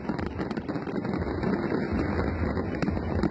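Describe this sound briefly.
A fireworks display going off continuously: many rapid sharp pops and crackles from the bursting shells over a steady deep rumble.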